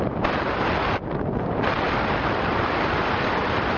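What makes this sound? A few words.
wind noise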